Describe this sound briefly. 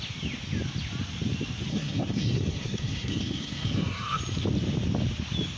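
Water sloshing and splashing in an open garden well.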